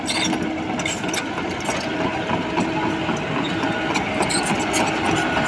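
Komatsu PC78US mini excavator's diesel engine running steadily, with scattered light metallic clicks and rattles as the machine moves.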